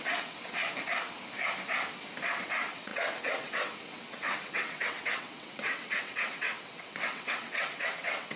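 Lemon rind rasped against a flat handheld metal zester grater in quick repeated strokes, about three a second, as the zest is grated off.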